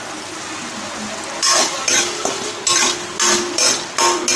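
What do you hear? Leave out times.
Spice paste frying in oil in a metal pan.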